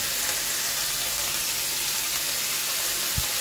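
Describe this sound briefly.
Canned tuna and sliced onions sizzling in hot oil in a frying pan, a steady hiss.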